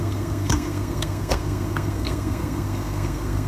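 Two sharp clicks about a second and nearly one and a half seconds in, then a few faint ticks, over a low steady hum: a small metal diecast toy car being handled and set down on a hard surface.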